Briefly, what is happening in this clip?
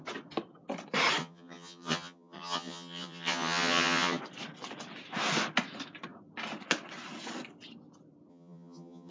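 A cardboard box being opened by hand: scattered scrapes, taps and clicks of cardboard and packing tape.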